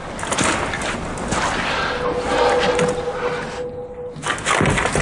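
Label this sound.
geese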